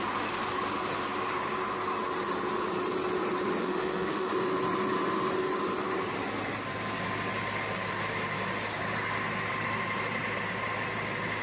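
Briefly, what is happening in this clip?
Farmall tractor engine running steadily, belt-driving an antique burr mill as it grinds soybeans.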